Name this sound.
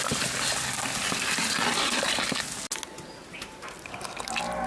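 rooster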